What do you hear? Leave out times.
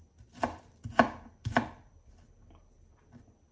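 Chef's knife chopping red onion on a wooden cutting board, about nine slow, separate chops.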